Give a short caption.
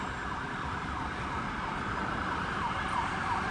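Emergency vehicle sirens of a UK fire engine and its police escort over road traffic noise.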